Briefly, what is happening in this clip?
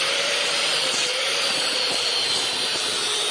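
Angle grinder running continuously, its disc grinding the remains of an old exhaust pipe out of a steel flange. The motor's whine dips and recovers again and again as the disc is pressed into the metal.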